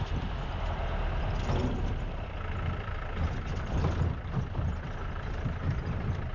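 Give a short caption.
Jeep driving along a rough dirt track: a steady low engine and road rumble, with occasional knocks and jolts.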